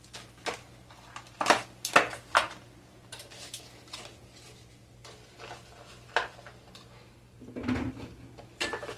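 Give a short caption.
Scattered clicks, knocks and clatter of kitchen items being handled and set down on a countertop, including a clear plastic berry clamshell.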